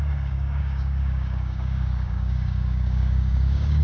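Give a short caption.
Ford Bronco's engine running at low revs along a dirt trail.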